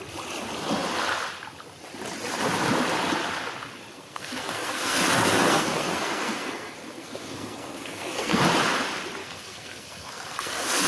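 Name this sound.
ocean waves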